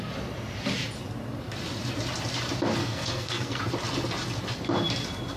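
Ground urad dal batter being beaten by hand in a bowl, whipping air into it so the medu vadas come out soft: faint quiet strokes with two sharp knocks about two seconds apart, over a low steady hum.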